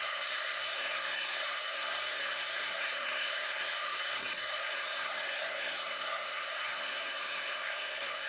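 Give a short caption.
A few short knocks.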